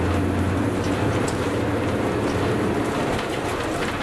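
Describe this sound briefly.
Interior running noise of a 1998 Mitsubishi Fuso Aero Midi MK (KC-MK219JVF) route bus under way: a steady diesel engine drone with road noise and body rattle.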